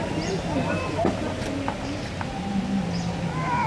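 Indistinct voices of people talking in the background, with a single sharp click a little over a second in and a couple of lighter ticks after it.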